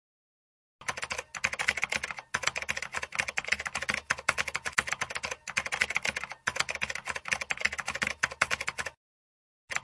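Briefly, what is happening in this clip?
Rapid typing on a computer keyboard, a dense run of key clicks in three long stretches with brief pauses between them.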